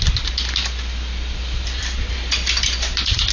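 Computer keyboard being typed on: quick runs of key clicks in two bursts with a short pause between, as a password is entered. A steady low hum runs underneath.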